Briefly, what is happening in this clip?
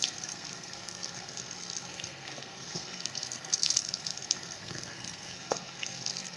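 Tap water running into a sink, with splashing as a face is rinsed of facial scrub.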